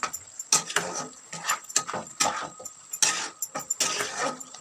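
A spatula stirring and scraping through a thick bean and potato curry in a nonstick pan, a run of short, irregular strokes.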